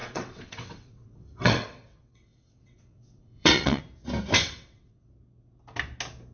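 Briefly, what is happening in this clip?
Kitchen handling sounds.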